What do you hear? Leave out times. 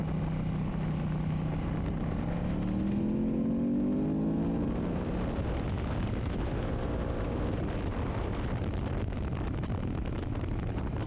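Ducati S4RS motorcycle's L-twin engine pulling hard at speed.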